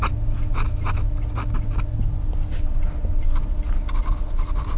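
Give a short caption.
Pencil scratching on paper in quick, repeated sketching strokes, with a faint steady hum underneath.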